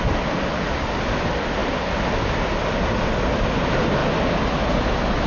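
Sea surf washing onto a sandy beach: a steady rush of small breaking waves.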